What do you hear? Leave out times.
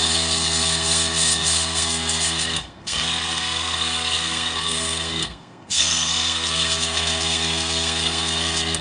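Small airbrush compressor running with a steady hum, and the hiss of the airbrush spraying paint to shade the edge of a nail tip through a stencil. The sound drops out briefly a few times.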